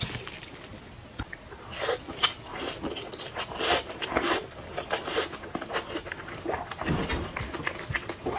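Close-up mouth sounds of eating: noodles slurped and chewed in a dense run of short wet slurps and smacks from about one and a half seconds in, after a few light clicks.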